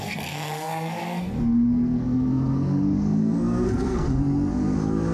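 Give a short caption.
Nissan 240SX's turbocharged 3.7-litre VQ V6 revving.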